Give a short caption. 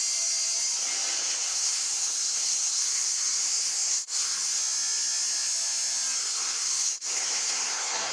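Abrasive chop saw cutting through perforated square steel tubing.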